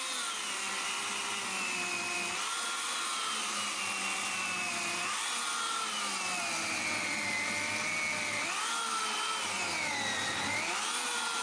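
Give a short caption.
Makita UC4020A corded electric chainsaw with a 40 cm bar cutting through a thick log.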